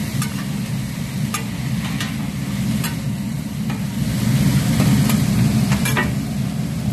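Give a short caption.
Food sizzling and frying on a hot flat iron griddle, stirred and scraped with metal spatulas, with sharp clicks of the spatulas on the metal, over a steady low hum.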